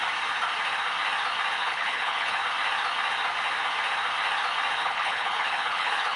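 Sound decoder of a Roco H0 model ČSD T752 diesel locomotive playing a steady diesel engine idle through the model's small speaker. The sound is thin and tinny, with little bass.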